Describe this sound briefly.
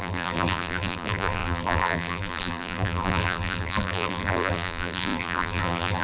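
Kayak paddle strokes in pond water.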